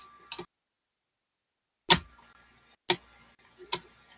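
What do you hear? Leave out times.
Clicking at a computer while searching for a file: about ten short, sharp clicks at irregular spacing, some in quick pairs, with near silence between them.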